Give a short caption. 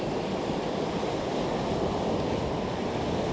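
Surf washing over and around shoreline rocks, a steady rushing with wind buffeting the microphone.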